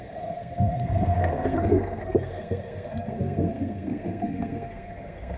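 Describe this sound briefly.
Scuba diving underwater: regulator breathing.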